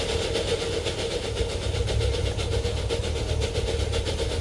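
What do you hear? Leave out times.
Miniature ride-on railway locomotive running steadily along the track: an even engine drone over a low rumble from the wheels on the rails.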